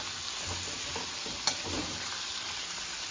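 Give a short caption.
Chicken pieces sizzling in hot oil in an iron kadai while a steel spoon stirs them: a steady frying hiss.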